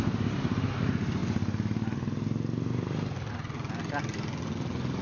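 A small motorcycle engine running steadily close by, a low, even hum.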